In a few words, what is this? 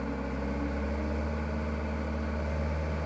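truck engine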